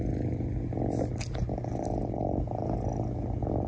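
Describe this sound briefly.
Kitten purring steadily, held close, the purr swelling and easing with each breath in an even rhythm.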